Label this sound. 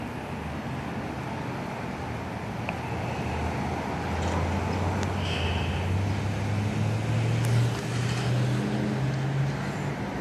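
car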